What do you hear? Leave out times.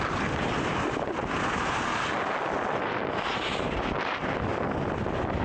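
Wind buffeting the microphone of a camera carried down a ski slope at speed: a loud, steady rushing roar.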